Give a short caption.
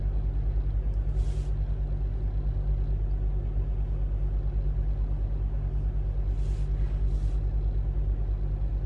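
A steady low hum that does not change.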